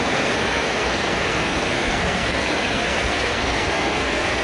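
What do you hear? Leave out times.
Mountain river rushing over rocks in white-water rapids: a steady, even rush of water.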